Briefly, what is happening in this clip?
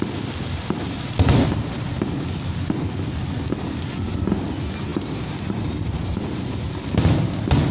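Aerial fireworks bursting.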